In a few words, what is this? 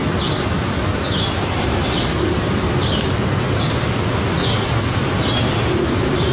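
bird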